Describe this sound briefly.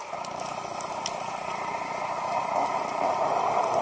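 Underwater ambient noise heard through a camera housing: a steady hiss.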